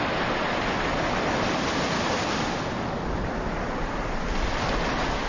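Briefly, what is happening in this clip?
Ocean waves lapping and washing on the shore.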